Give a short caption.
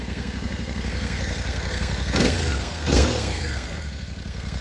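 Yamaha Ténéré 700's CP2 parallel-twin engine idling.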